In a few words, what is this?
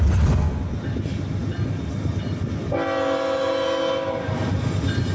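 train horn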